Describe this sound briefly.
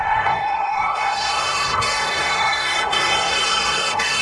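Several fire engines' sirens sounding at once as the trucks drive past: overlapping two-tone sirens stepping back and forth between two pitches.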